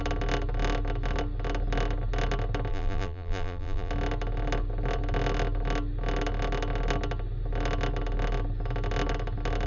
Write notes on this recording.
Dual contact microphone recording of a vibrating plate of an air circulation unit near a revolving exit door of a bus station.